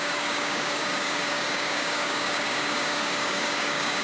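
Steady background hiss with a faint constant hum underneath. Nothing changes in it and no separate event stands out.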